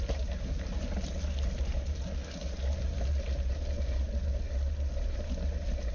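Mountain bike rolling slowly over a muddy, rutted trail: a steady low rumble from the bike-mounted camera shaking over the rough ground, with scattered clicks and rattles.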